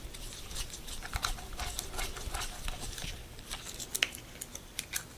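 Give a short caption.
Light, irregular metal clicks and scrapes of bolts being run by hand into a new oil pump housing on an engine block with a socket on a short extension.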